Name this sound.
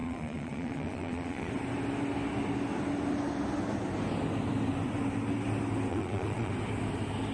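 tractor engine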